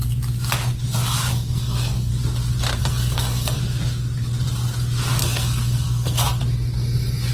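Rustling and scuffing of cloth and bedsheets with a sharp click about half a second in, as a person shifts and moves on floor mats, over a steady low hum.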